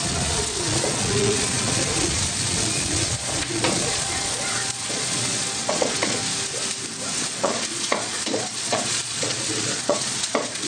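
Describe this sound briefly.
Garlic, ginger and onion sizzling in hot oil in a wok, stirred with a wooden spatula that scrapes and knocks against the pan.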